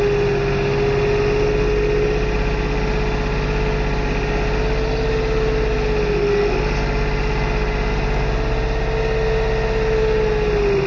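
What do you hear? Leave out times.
New Holland tractor's engine running steadily under load while tilling a field, heard from the operator's seat, with a strong droning tone.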